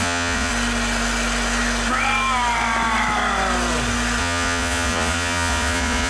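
Toy bubble machine's small battery fan motor running with a steady hum, then slowing with a falling pitch just before the end. A brief whistling sound that slides down in pitch rises over it about one and a half seconds in.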